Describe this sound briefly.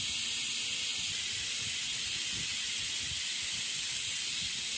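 Steady, loud hiss of machine noise from a CNC router, unchanging throughout.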